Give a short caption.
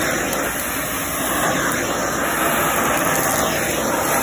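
Shark handheld vacuum running steadily over carpet, sucking up a scattered pile of sprinkles and beads, with small clicks and rattles of debris going up the nozzle.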